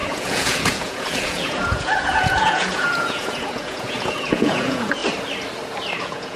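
Palm fronds rustling and snapping as an Asian elephant feeds on them, over outdoor birdsong. A drawn-out bird call is held for about a second, starting about one and a half seconds in.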